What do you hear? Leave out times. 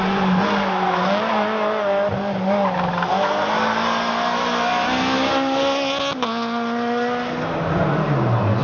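Renault Clio rally car engines revving hard as the cars run one after another. The pitch climbs steeply through each gear and drops sharply at each upshift, falling away again under braking.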